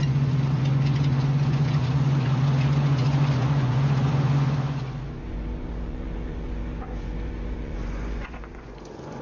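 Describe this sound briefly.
Heavy diesel engine of a slipform concrete curbing machine running steadily at a constant pitch as it works.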